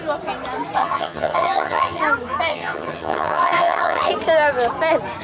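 Children talking and calling out over one another, loudest about three and a half seconds in.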